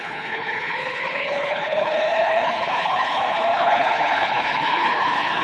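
Korail Class 351000 electric multiple unit (car 351001) accelerating: its VVVF inverter and traction motors give several whining tones that climb steadily in pitch, growing louder about one and a half seconds in.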